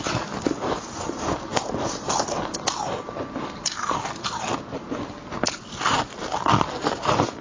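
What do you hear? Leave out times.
Refrozen freezer frost being bitten and chewed close to the mouth: a dense, irregular run of crisp, icy crunches.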